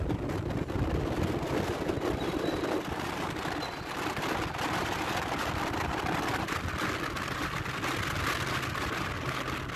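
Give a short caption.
Motorcycle on the move.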